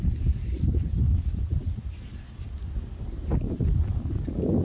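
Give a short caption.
Wind buffeting a phone's microphone.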